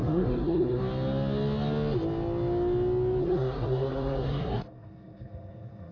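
Porsche sports car engine under hard acceleration, its note climbing steadily in pitch, with a quick upshift about two seconds in before it climbs again. About five seconds in it becomes much fainter, a distant engine note still rising.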